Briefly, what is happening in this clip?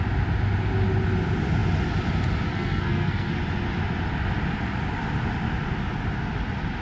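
Heavy traffic on a wide multi-lane city avenue.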